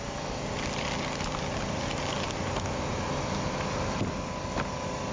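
Steady machine hum of a running motor with a constant noisy background. A couple of short sharp clicks or knocks come about three and a half and four and a half seconds in.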